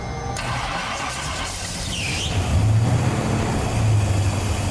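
The Chevy Nova's fuel-injected engine cranking and firing up on its newly primed fuel system, then settling into a steady idle. A brief squeal comes about two seconds in as it catches.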